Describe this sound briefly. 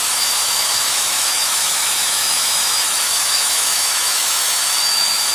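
Power drill spinning a buffing pad against a plastic headlight lens, running steadily with a high whine.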